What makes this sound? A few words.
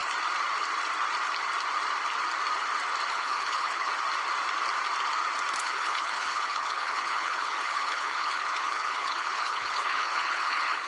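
rain sound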